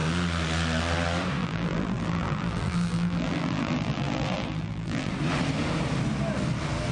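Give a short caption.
Motocross dirt bike engines running and revving on an indoor dirt track, the pitch rising and falling as riders open and close the throttle.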